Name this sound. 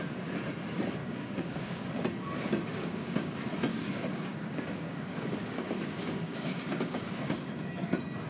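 freight train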